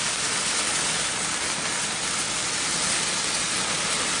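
Several Phantom Fireworks neon sparklers burning together, giving a steady fizzing hiss.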